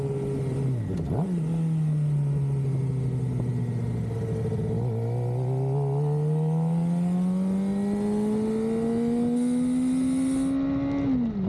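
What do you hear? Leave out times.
2023 Suzuki GSX-R600's inline-four engine under way.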